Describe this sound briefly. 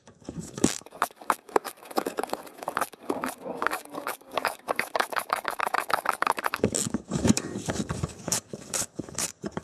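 Ratchet wrench with a socket and extension clicking in quick, irregular runs while it works a bolt loose.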